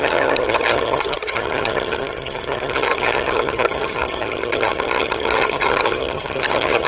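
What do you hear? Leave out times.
Diamondback hardtail 29er mountain bike rolling downhill on a dirt trail: a steady rumble of tyres and wind, broken by frequent knocks and rattles as the bike hits bumps, a few of them sharper.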